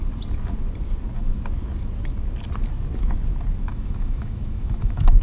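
Handling noise: scattered light clicks and taps of fingers on a handheld camera, over a low rumble, with a louder cluster of clicks near the end.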